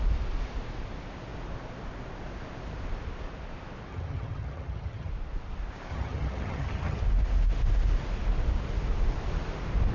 Taitung County, Taiwan - Sound of the waves
At the beach, Sound of the waves, Fighter flight traveling through, Zoom H6 M/S + Rode NT4
Taitung City, Taitung County, Taiwan